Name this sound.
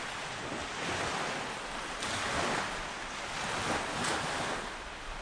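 lake waves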